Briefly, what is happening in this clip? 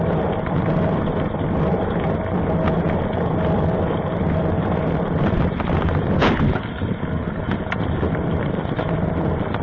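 Wind rushing over the microphone of a bike-mounted camera, mixed with the hum of a knobby mountain-bike tyre rolling on asphalt, loud and steady.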